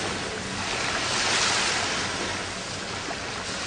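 Sea waves washing, a steady rush of water that swells about one and a half seconds in and then slowly eases.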